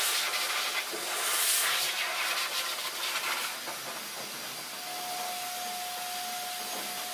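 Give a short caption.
Pet blow dryer running, blowing a steady rushing hiss of air through its hose onto a wet dog's coat.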